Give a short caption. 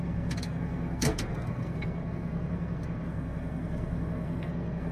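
Case IH Magnum tractor engine running steadily under load while it pulls a chisel plow through brush, heard from the cab.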